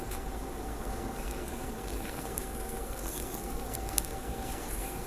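Close-miked chewing of a soft pretzel nugget dipped in sweet glaze icing: small, irregular wet mouth clicks and smacks over a steady low hum.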